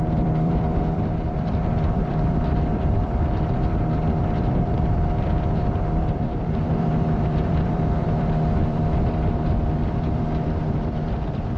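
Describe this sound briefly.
Outboard motor of a small inflatable boat running steadily at speed, its hum holding one pitch, with rushing water and wind noise around it.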